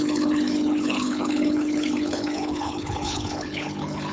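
Water trickling and splashing through a homemade PVC-pipe hydroponic system into its reservoir tub, over the steady hum of the circulation pump, a desert-cooler motor.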